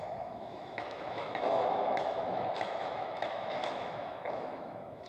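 Echoing ice-hockey rink noise: skates on ice and a run of about six sharp clacks of hockey sticks and pucks, roughly one every half second, in the first part.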